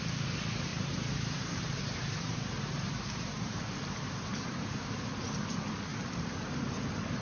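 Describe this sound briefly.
Steady low hum of a running motor-vehicle engine, with a few faint ticks over it.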